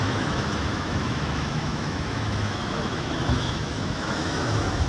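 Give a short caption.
Steady street noise: a continuous hiss of traffic, with wind rushing on the microphone.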